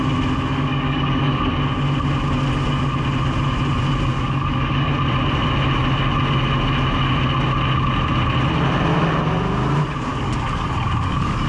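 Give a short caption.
Big-block V8 of a dirt modified race car, heard from inside the cockpit, running loud and steady at slow pace-lap speed.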